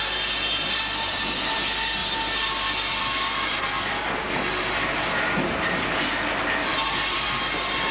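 Sawmill machinery running steadily: a dense mechanical noise with several steady whining tones on top of it.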